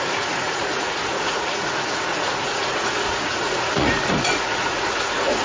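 Pumpkin frying in oil in a frying pan, a steady sizzle. About four seconds in, two sharp knocks of a kitchen utensil.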